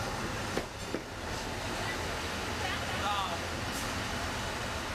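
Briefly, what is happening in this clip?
Running noise of a Ferrovie della Calabria narrow-gauge train heard from on board.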